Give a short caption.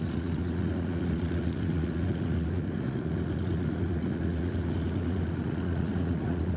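Twin radial piston engines of a PBY Catalina amphibian running steadily on the ground, propellers turning, a loud even drone that cuts in abruptly a moment in.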